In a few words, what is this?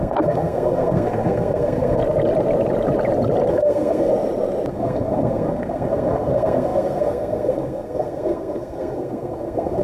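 scuba bubbles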